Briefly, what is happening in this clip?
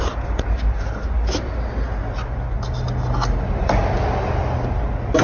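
Car bonnet being lifted and propped open: scattered light clicks and rubbing.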